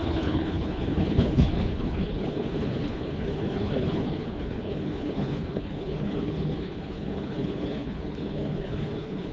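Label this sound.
freight train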